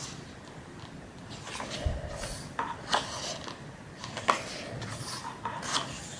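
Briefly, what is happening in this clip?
Pages of a glossy photo book being turned and smoothed by hand.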